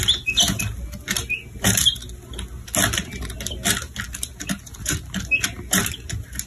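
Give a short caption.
Two-week-old chicks pecking at a plastic feeder and scratching in pine shavings: a faint, irregular scatter of light taps and rustles, with short soft peeps between them.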